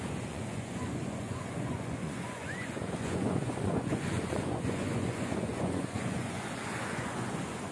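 Ocean surf breaking on the beach at a strong high tide, with wind buffeting the microphone.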